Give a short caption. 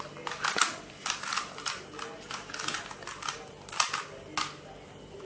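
Plastic Rubik's cube being twisted by hand: runs of quick clicking and clacking as its layers turn, with short pauses between runs.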